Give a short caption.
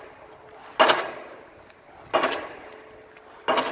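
Pile driver hammering piles for a railroad bridge.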